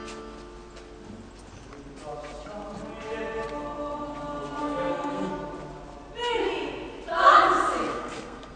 Helsinki, Finland - Temppeliaukio (Rock) Church